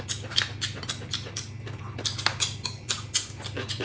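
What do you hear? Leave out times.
A man eating a soft steamed bun close to the microphone: many quick, irregular mouth clicks and lip smacks of chewing, over a low steady hum.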